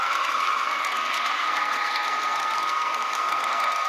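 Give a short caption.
Model freight train running along the track: a steady motor whine with the rattle of wheels on the rails.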